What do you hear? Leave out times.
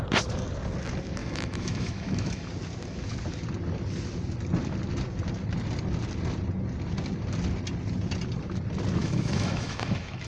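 Steady low rumble of a vehicle's engine and tyres heard from inside the cabin while driving, with a few sharp knocks or clicks now and then.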